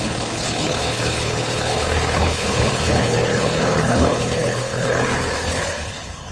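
A handheld power tool running steadily at the top of a plastic IBC tote, then spinning down with a falling whine about five and a half seconds in.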